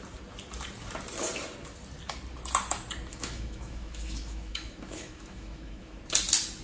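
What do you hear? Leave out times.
Close-up eating of crab.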